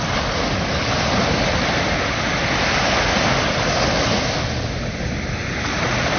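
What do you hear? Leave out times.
Small waves breaking and washing up on a sandy beach.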